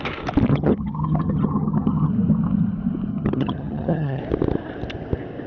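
A person jumping into a river pool: a loud splash about half a second in, followed by a couple of seconds of churning, gurgling water, with a few more sharp splashes as she surfaces.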